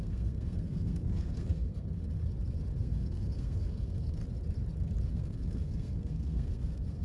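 Steady low rumble of a moving car heard from inside the cabin: engine and tyres on a snow-packed road.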